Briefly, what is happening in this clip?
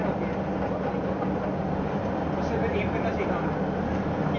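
Detroit Diesel Series 50 engine of a 2001 Gillig Phantom transit bus running under way, heard from on board.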